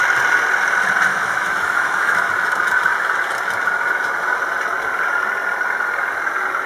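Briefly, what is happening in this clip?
Model Class 37 diesel locomotive with four Mk1 coaches.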